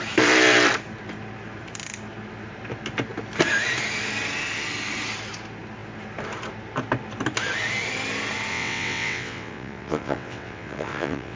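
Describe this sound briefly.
Cordless drill-driver backing screws out of a plastic fence-charger case.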